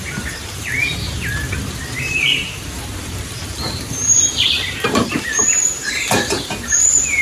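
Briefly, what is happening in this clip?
Birds chirping and calling.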